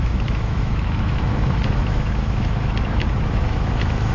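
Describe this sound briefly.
Honda Grom's 124 cc single-cylinder engine running steadily while riding, mixed with wind rumble on the microphone.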